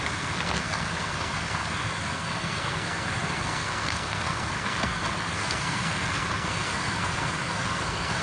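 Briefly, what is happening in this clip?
Small basket-type sugarcane harvester running steadily under load as it cuts standing cane, with scattered sharp cracks as the stalks are chopped.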